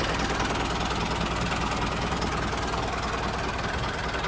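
Tractor engine running steadily at an even pace.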